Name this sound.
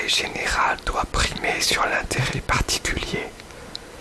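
whispering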